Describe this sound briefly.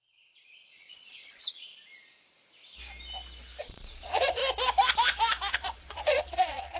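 Two stretches of baby laughter, each starting and stopping abruptly, with high bird chirps and twittering in between.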